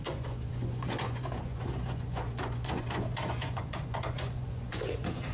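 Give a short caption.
Irregular clicks and taps of hands working screws into a desktop computer's sheet-metal case, over a steady low hum.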